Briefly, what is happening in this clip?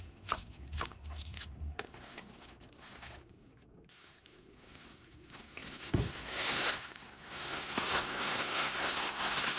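Kitchen knife chopping on a cutting board.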